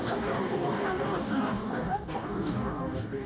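Many people talking at once in a large room: overlapping conversations blend into a steady chatter with no single voice standing out.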